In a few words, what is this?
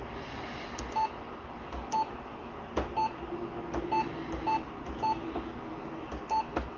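printer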